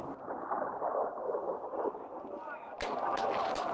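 Men's voices talking in Russian, then about three seconds in a sudden, louder burst of noise with several sharp cracks.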